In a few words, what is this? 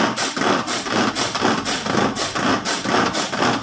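food chopper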